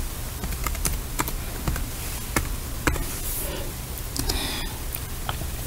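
Keystrokes on a Lenovo ThinkPad X230 laptop keyboard as a login password is typed: about a dozen light clicks at an uneven pace.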